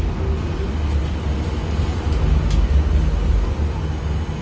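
Steady low rumble inside the cabin of the Roosevelt Island aerial tramway as it travels along its cables, with a few faint ticks.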